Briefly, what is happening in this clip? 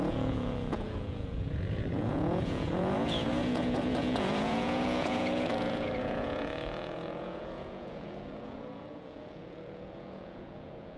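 Subaru flat-four engines of an Impreza WRX and a Forester revving hard and accelerating in a drag race, the engine note rising and falling repeatedly.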